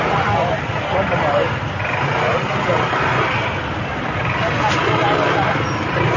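Busy street market ambience: background voices talking over the steady noise of motor traffic. The sound cuts out completely for a moment near the end.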